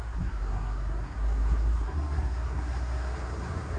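Low, steady rumble of a motor yacht's Volvo Penta IPS engines and hull running underway, heard from the helm, swelling louder about a second in.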